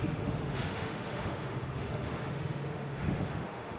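Busy restaurant dining-room ambience: a steady low mechanical hum under the murmur of other diners' voices, with a few short clinks.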